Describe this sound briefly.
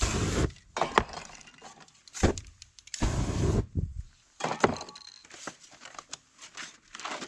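Spray paint work: short hissing bursts from aerosol spray cans, mixed with irregular knocks, clinks and rustles of cans and paper masks being handled and set down on the board.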